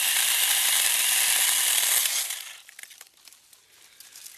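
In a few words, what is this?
chainsaw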